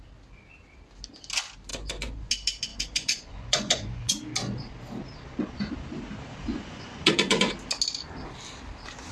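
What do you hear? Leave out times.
Hand tools working on a fridge's plastic back vent grille: scattered clicks and clatters of a screwdriver against plastic and metal as the grille is unscrewed and lifted off, with pliers and screwdriver knocking on stone paving.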